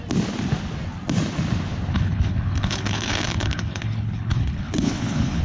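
Aerial firework shells bursting: about half a dozen sharp bangs at irregular intervals, the loudest about a third of a second in, just over a second in, and near the end.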